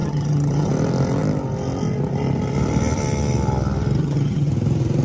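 Motorcycle engine running, its pitch rising and falling with the throttle.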